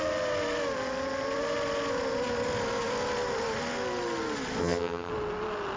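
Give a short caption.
Brushless motors and propellers of an FPV racing quadcopter whining loudly, heard from the quad's onboard camera.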